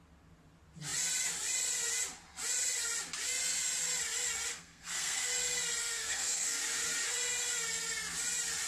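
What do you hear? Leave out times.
Eachine E015 toy quadcopter's small motors whining at high speed as its propellers push it across shallow water in boat mode, the pitch wavering as the throttle changes.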